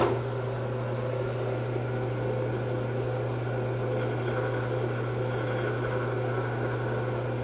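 Small benchtop metal lathe starting up abruptly a moment in, then running steadily with its chuck spinning: a strong low hum with a steady whine above it.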